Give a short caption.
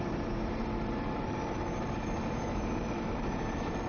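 Dennis Trident 2 double-decker bus running under way, heard from on board: a steady engine and drivetrain drone with a thin high whine that rises and falls several times.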